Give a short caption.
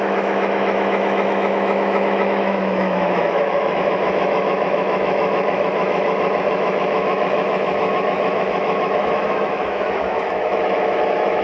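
O-gauge model train running on ScaleTrax track: the diesel locomotive's sound-system engine rumble over the steady rolling of the wheels and cars. Low hums in it change pitch a few times.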